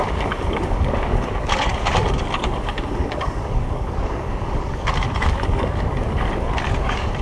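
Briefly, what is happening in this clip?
Skis sliding and scraping over the packed snow of a surface-lift track while being towed uphill.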